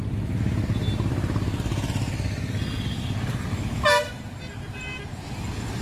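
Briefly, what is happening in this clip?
Road traffic passing: a low engine rumble that swells and fades.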